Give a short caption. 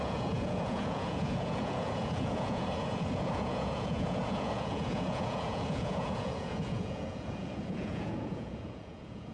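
Freight train of oil tank wagons passing over a level crossing.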